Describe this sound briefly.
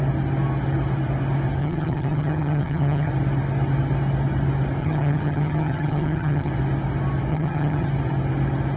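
Idling engine running with a steady, unchanging low hum.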